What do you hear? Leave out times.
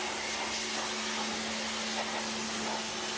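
Pressure washer running steadily: its motor hums under the hiss of the high-pressure water jet spraying over the engine and the metal of the engine bay.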